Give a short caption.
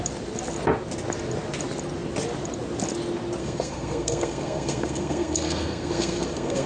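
Ambient sound of walking through a covered market aisle: indistinct voices and a steady hum.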